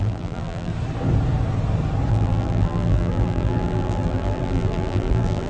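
Steady low rumble of a vehicle's engine and road noise while driving, with a dip in level about a second in.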